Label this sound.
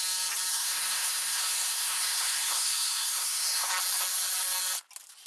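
reciprocating saw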